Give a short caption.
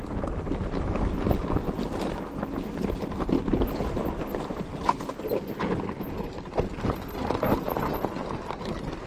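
Mountain bike rattling over a rough trail on a descent: a steady run of irregular knocks and clatter from the bike and its tyres on the ground.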